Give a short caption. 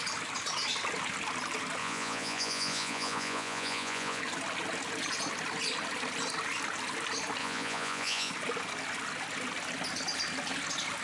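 Water trickling and splashing steadily as many thin streams run down a paludarium's rock wall into the pond. Short bird chirps come now and then over it.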